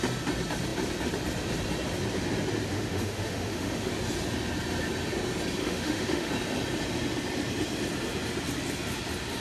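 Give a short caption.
Freight train cars rolling past close by, a steady rumble and rattle of boxcars and hopper cars on the rails.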